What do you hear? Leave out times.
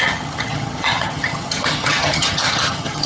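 Cardboard-and-plastic blister packaging being peeled open by hand: irregular crinkling and rustling, with a few sharper crackles scattered through.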